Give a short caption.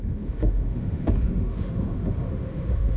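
Wind rumbling on the microphone and sea water lapping against a plastic kayak's hull, with a few sharp clicks.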